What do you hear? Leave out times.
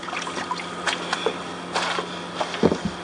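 Kayak coming in to a rocky shore landing.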